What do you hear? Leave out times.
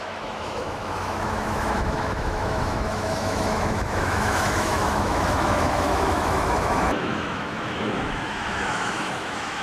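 Jet airliner engines running on approach.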